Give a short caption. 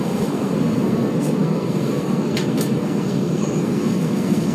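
Steady rumble of a Transilien suburban train's wheels on the rails, heard from inside the coach as it rolls slowly along a station platform.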